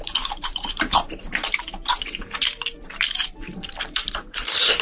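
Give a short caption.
Close-miked chewing of spicy braised seafood and bean sprouts.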